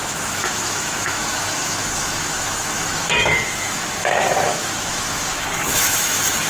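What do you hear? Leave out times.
Raw yogurt-marinated chicken sizzling in hot oil and fried masala in a frying pan, a steady hiss. A cooking utensil taps the pan a few times.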